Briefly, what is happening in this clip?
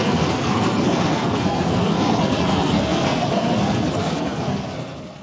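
Rushing floodwater of a swollen, muddy river.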